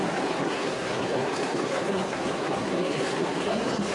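Pool water splashing and trickling at the edge of a swimming pool as a child climbs out up the stepladder, with faint children's voices behind.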